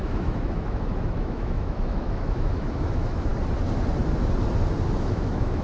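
Ocean surf washing over a rocky shoreline: a continuous rushing wash of breaking waves that swells a little in the second half, with wind rumbling on the microphone underneath.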